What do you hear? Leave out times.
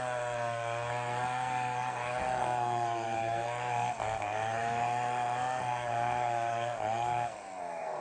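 Stihl two-stroke chainsaw at full throttle, cutting steadily through the trunk of a bayur tree, its pitch wavering slightly under load.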